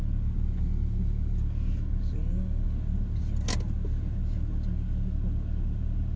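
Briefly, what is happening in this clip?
Car interior noise.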